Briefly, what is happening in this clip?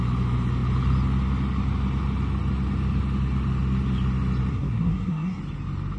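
Kubota tractor's diesel engine running under load while pulling a rotavator through a wet paddy, a steady hum whose pitch shifts a few times.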